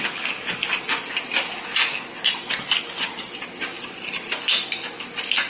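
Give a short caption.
Close-miked chewing and mouth sounds of someone eating chicken, rice and gyro meat: many small wet clicks and smacks. A metal fork clinks and scrapes in an aluminium foil tray.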